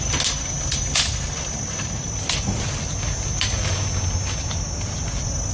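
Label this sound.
insects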